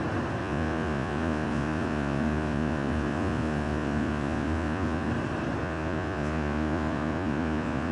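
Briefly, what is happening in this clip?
Scomi MTrans2 monorail train pulling away along its elevated guideway.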